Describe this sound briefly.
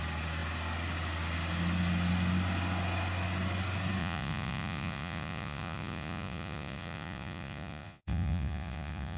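A farm tractor's diesel engine runs steadily while the tractor tills a flooded rice paddy with a rear rotary tiller.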